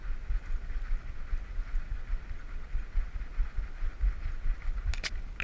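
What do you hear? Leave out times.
Rubbing and thudding of a GoPro camera housing carried on a running dog.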